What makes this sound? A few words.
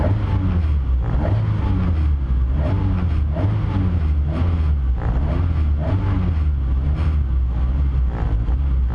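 car engine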